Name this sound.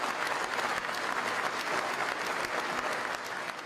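applause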